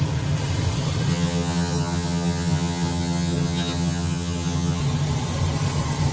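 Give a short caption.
A steady low rumble.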